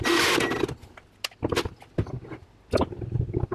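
Handling noises from clamping plywood cabinet panels: a brief scraping rasp about half a second long near the start, then scattered knocks and clicks of wood and clamp.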